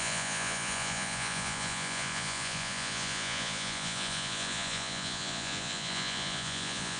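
N scale model freight train rolling past behind an Intermountain diesel locomotive, with no sound decoder: a faint steady whir of the DC motor and wheels running on the track.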